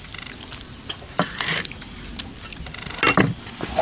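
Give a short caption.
Chopping on wood.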